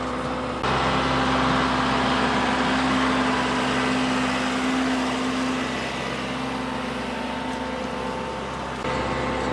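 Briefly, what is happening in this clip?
Diesel engine of a John Deere tractor running at a steady speed under load while it pulls a moldboard plow through sod. Short cracks and clatter of clods breaking off the plow come through in the later part.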